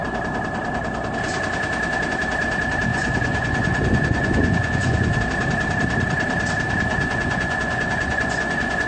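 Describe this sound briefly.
Cummins six-cylinder turbo diesel engine of a 1987 Volvo White Autocar dump truck idling steadily.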